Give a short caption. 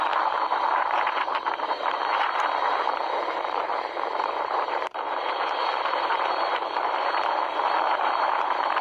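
Jet airliner engine noise: a steady, loud roar heard as through a small speaker.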